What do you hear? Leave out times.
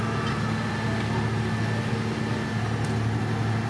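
Heavy diesel engines of a dump truck and an asphalt paver running at a steady, even drone while the truck's bed tips up to feed gravel into the paver.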